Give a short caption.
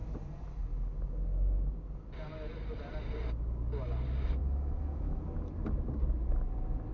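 Car driving in town traffic, its engine and road noise a steady low rumble heard from inside the cabin.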